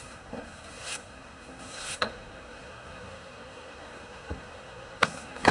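Broom strokes sweeping pine needles across wet wooden deck boards, a short swish roughly once a second. Near the end come a few sharp knocks and thumps.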